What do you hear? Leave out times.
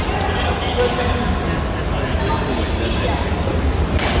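Badminton rackets hitting shuttlecocks: sharp, irregular smacks from rallies on several courts, over a steady babble of players' voices and a low hum in a large sports hall.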